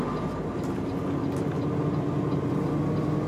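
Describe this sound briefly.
Peterbilt semi-truck's diesel engine heard from inside the cab.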